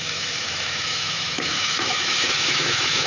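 Onion-and-spice masala frying in hot oil in a pot, sizzling and hissing as a little water is poured in. The hiss is steady, with a single sharp click a little before halfway, after which it grows slightly louder.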